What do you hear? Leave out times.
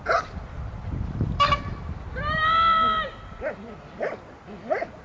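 A Belgian Malinois barking repeatedly at a decoy in a bite suit while it guards him.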